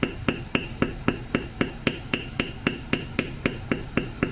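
Metal leather beveler stamp tapped with a mallet, steady sharp taps about four a second as it is walked along a line to bevel the edge of a tooled oak leaf.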